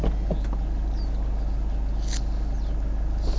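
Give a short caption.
Mercedes C220d Cabriolet's power fabric soft top opening.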